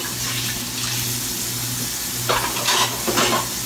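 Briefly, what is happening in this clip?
Dishes and utensils being handled at a kitchen sink.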